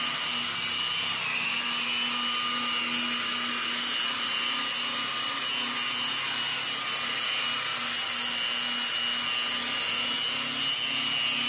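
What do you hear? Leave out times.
Hand-held electric polisher running steadily with its round buffing pad rubbing against a Venetian-plaster wall, polishing the stucco to a shine: a steady high motor whine over a hiss.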